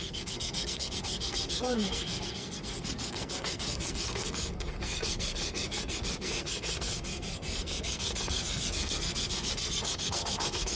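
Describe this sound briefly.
A tissue held at the fingertips is rubbed quickly back and forth over paper, blending the graphite shading of a pencil drawing.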